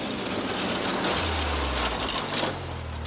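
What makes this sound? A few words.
UTV engine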